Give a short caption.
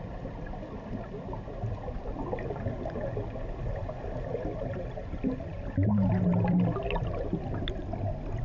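Underwater water noise heard through a camera housing: rising scuba exhaust bubbles gurgling.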